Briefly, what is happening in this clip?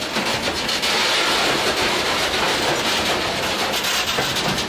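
Freight train of tank wagons rolling past close by: a loud, continuous rush of steel wheels on rail, with a rapid, uneven clickety-clack of the bogies running over the rail joints.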